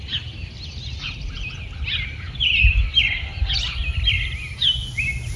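Songbirds chirping and singing in a rapid string of short, whistled notes, busiest in the middle, over a faint low rumble.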